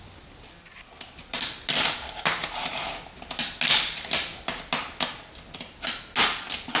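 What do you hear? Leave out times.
Tech Deck fingerboard clacking on a hardwood floor as fingers pop and land tricks: irregular sharp clicks and taps, sometimes several in quick succession.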